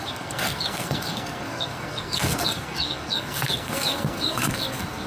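Small birds chirping over and over, each chirp a short, high, downward-sliding note. A few sharp cracks cut in, the loudest about two and a half seconds in.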